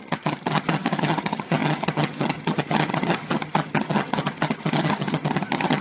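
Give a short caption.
Aerial fireworks display: a dense, continuous barrage of shell bursts and crackling, the bangs coming in quick succession.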